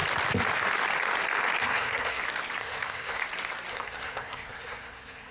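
Audience applauding, the clapping dying away gradually over the few seconds, with a single low thump about half a second in.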